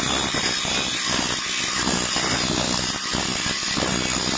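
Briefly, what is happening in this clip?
Cordless angle grinder running with a homemade abrasive disc made from old hard-drive parts, grinding the weathered surface off a wooden beam with a steady rasping.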